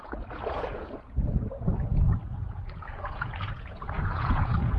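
Water sounds around a small inflatable boat on a river, with wind rumbling on the microphone in gusts, the strongest about one and a half seconds in.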